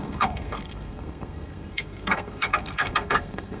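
Sharp clicks of a long-nosed utility lighter's igniter being triggered to light a methylated-spirits stove burner: a single click about half a second in, another at two seconds, then a quick run of about ten clicks.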